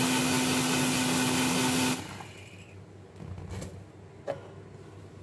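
Electric mixer grinder (mixie) running steadily as it whips oil and water into a creamy white emulsion, then switched off and stopping abruptly about one and a half seconds in. After that, quieter handling of the jar with a sharp click.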